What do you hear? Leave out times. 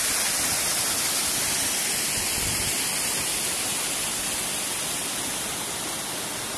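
Small mountain waterfall splashing down over rocks.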